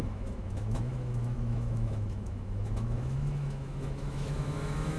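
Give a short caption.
Four-cylinder petrol engine of a hard-driven hot hatch pulling and lifting off through a series of bends, its note climbing and dropping back several times, over steady road noise inside the car.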